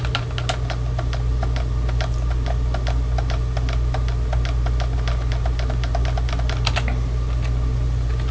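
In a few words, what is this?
computer keyboard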